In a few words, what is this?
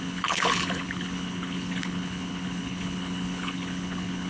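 water splash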